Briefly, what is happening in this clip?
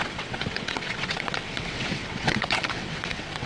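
A small twig fire crackling in light rain: many irregular, sharp crackles and ticks over a faint, steady hiss.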